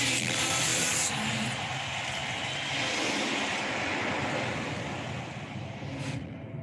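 Crowd cheering and applauding on a film soundtrack, loudest at first and then fading away, gone about six and a half seconds in.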